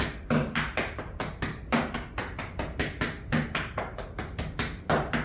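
Fingertips tapping lightly and quickly on the belly and chest over clothing, about five or six taps a second, as lymphatic-drainage self-tapping.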